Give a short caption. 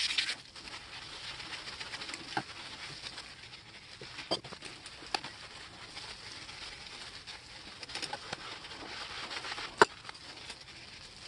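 Steady scratchy rubbing of an abrasive pad scrubbed by hand over the steel blades of vintage grass shears.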